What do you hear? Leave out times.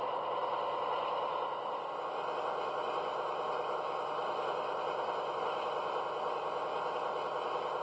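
DCC sound decoder of a Lenz O gauge DB V100 (BR 212) model diesel locomotive playing its diesel engine sound at the lowest notch as the model creeps at slow speed. The sound is steady throughout.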